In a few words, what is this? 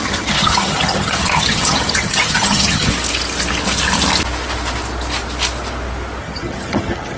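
water tap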